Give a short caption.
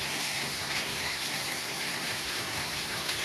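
Heavy rain pouring steadily: a dense, even hiss of falling drops that holds the same level throughout.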